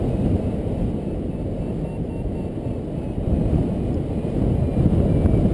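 Airflow buffeting the microphone of a paraglider in flight: a steady, loud low rumble of wind noise. Faint short beeps from the flight variometer sound now and then above it.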